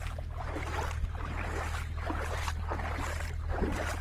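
Bare feet splashing through shallow river water in a string of wading steps, over a steady low rumble of wind on the microphone.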